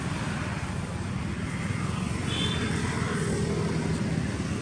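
Steady low outdoor rumble, with a brief high double tone about two and a half seconds in.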